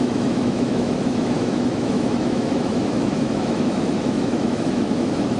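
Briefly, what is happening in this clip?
Piper Turbo Arrow's turbocharged six-cylinder engine and propeller running steadily in flight, heard inside the cabin as an even drone with a low hum.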